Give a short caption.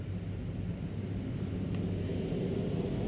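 A distant engine rumble that grows steadily louder.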